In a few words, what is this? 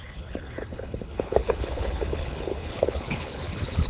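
bird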